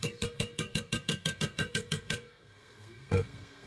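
A container is tapped about a dozen times in quick succession, roughly six ringing clinks a second, as green beans are knocked out into a glass baking dish. One more single knock follows near the end.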